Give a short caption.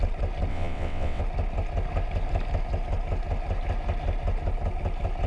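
A fishing boat's engine idling with a steady, rapid chugging throughout.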